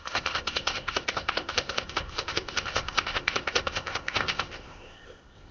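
Tarot cards being shuffled by hand: a fast, even run of card-edge clicks, about ten a second, that stops a little under four and a half seconds in.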